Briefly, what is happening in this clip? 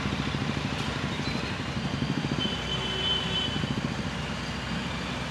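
Komatsu hydraulic excavator's diesel engine running steadily while working.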